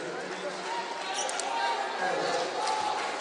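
Basketball arena ambience: a steady murmur of crowd voices in a large hall, with a basketball being bounced on the hardwood court and a few short sharp sounds a little under one and a half seconds in.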